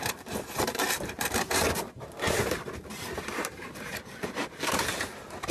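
Cardboard box being handled and shifted on a bench: irregular rubbing, scraping and light knocks of cardboard.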